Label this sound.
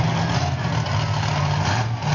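monster truck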